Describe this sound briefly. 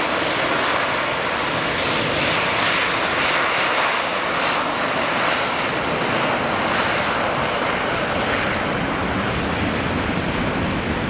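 Jet airliner's engines spooling up for takeoff.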